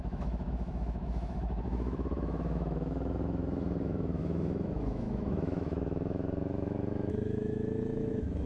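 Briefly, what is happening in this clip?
Motorcycle engine idling with a steady low rumble.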